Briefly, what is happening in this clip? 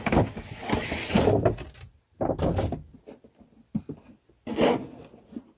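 A large stiff paper shopping bag and cardboard gift box being handled.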